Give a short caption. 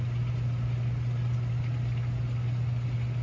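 Heavy rain falling steadily, heard from indoors through a window, with a steady low hum underneath.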